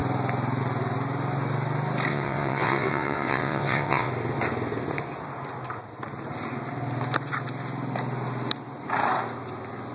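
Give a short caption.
A motor running steadily with a low hum, with scattered sharp taps of a foal's hooves on a concrete floor.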